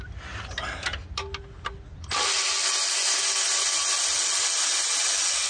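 A handheld power tool starts about two seconds in and runs steadily for about four seconds, backing out a bracket bolt on the minivan's shifter cable mount, with a few light tool clicks before it.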